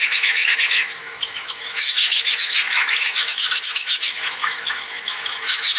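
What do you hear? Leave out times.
Waterproof 220-grit sandpaper, wet, rubbed by hand over a stone dental model: rapid back-and-forth scratchy strokes, louder in spells.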